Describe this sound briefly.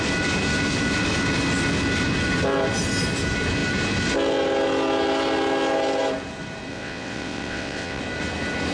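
Freight locomotive horn sounding four blasts for the grade crossing.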